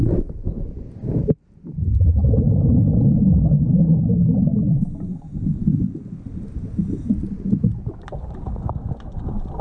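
A diver's regulator breathing underwater, with the rumble and gurgle of exhaled bubbles. The bubbling breaks off briefly about one and a half seconds in, comes back loudest for a few seconds, then continues more quietly.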